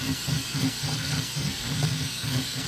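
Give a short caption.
Mini Kossel Pro delta 3D printer printing: its stepper motors hum in short, irregular bursts of pitch as the effector changes direction, over a steady fan hiss.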